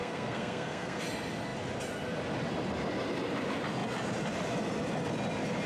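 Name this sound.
freight train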